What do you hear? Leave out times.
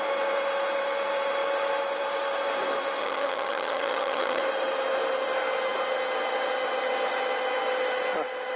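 Rally car's engine and drivetrain running at a steady speed, a constant drone with a whine that holds one pitch, heard from inside the stripped cabin.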